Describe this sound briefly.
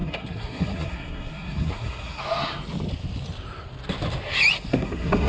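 Kayak hull being shifted on a pickup truck's overhead rack: handling knocks and thumps.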